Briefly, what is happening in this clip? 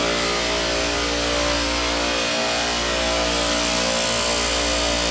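Compressors of a centralized refrigeration rack running: a steady hum made up of several steady tones over a hiss.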